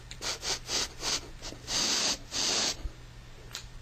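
A person sniffing the air to pick up a smell: a quick run of about six short sniffs, then two long, deep sniffs.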